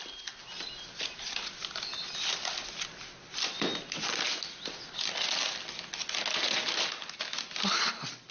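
Paper rustling and crinkling as a small notebook's pages are handled and a folded sheet of paper is pulled out and unfolded, with a sharper crackle about four seconds in.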